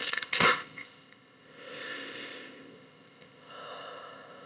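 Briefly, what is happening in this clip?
Plastic wrapping on a clamshell pack of soy wax melts crinkling and tearing.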